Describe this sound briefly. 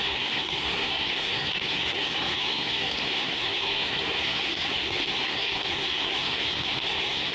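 Steady rain falling on water and ground: an even hiss scattered with many small drop ticks.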